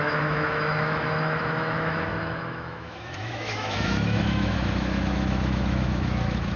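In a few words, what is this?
car engine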